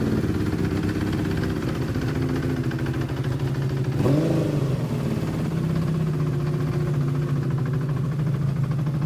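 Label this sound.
motorcycle engine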